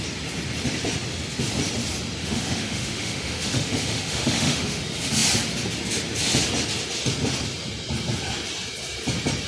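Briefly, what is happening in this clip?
Container wagons of a long freight train rolling past.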